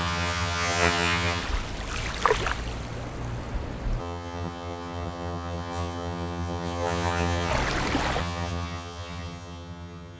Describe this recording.
Waves and tides, Small beach, Zoom H6 + Rode NT4